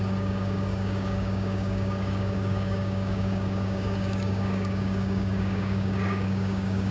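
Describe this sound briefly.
Steady electric hum of pond filtration equipment running, with the homemade Tempest moving-bed filter in operation.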